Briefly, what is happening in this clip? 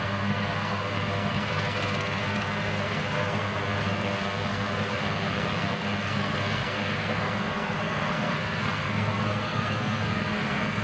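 Military Super Puma-type helicopter running on the ground with its rotors turning: a steady low hum with a faint high turbine whine, unchanging throughout.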